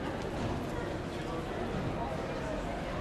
Gal Bordelaise, Bordeaux, France - Gal Bordelaise
Gal Bordelaise ambiance, atmosphere, street
Captation ZOOMH6
11 August 2022, 15:00